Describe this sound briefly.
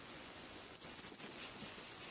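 A kitten and a husky-shepherd puppy play-wrestling on carpet.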